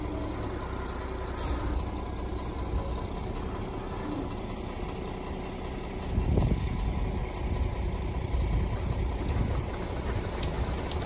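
Concrete mixer truck's engine running steadily as the truck discharges concrete down its chute into a post hole; the engine gets louder about six and a half seconds in.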